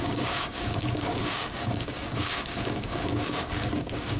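Deco mesh being gathered and scrunched by hand, rustling and crinkling in a series of short, irregular rustles.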